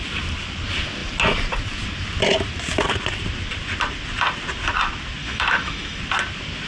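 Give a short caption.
Scattered light clicks and taps of a clear plastic bottle and hand tools being handled against a small engine's carburetor and fuel tank while a fuel sample is drained.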